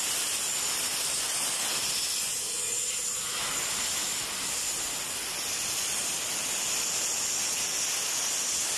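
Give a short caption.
Compressed air hissing steadily from a blow gun, blowing dust out of the freshly polished oil-seal bore of a gear pump casing.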